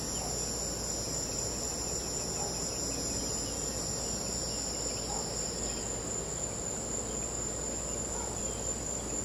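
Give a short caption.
Crickets trilling in a steady, continuous high-pitched chorus.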